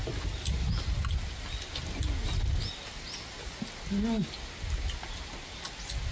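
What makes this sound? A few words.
wind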